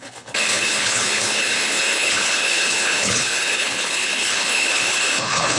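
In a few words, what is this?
blender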